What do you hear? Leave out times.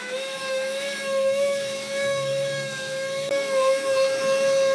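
Makita orbital finishing sander with a rectangular pad running on a solid-wood tabletop, a loud, steady motor whine.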